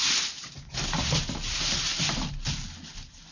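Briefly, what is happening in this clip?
A cardboard helmet box and a plastic-bagged helmet being handled: irregular rustling and scraping.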